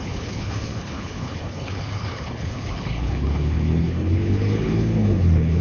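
Road traffic noise, with a nearby motor vehicle's engine coming in about halfway as a low, steady hum that bends up and down in pitch for a moment and grows louder toward the end.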